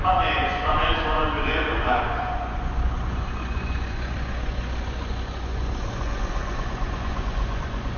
Saint-Gilles, Belgium - Depot King
At the entrance of a depot for trams. Koningslaan.
Binaural.